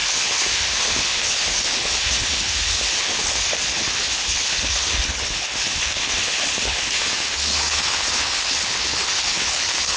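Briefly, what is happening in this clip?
Steady rain falling, with scattered single drips clicking.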